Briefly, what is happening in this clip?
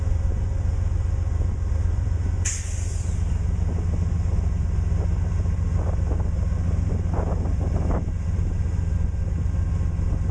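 Amtrak GE P42DC diesel locomotive running steadily with the train standing, a continuous low rumble.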